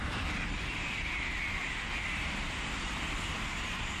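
E2-series Shinkansen passing at high speed: a loud, steady rushing hiss of the train going by.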